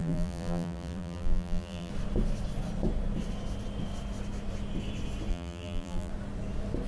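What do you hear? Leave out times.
Felt-tip whiteboard marker writing on a whiteboard: soft scratching strokes with a few short, high squeaks.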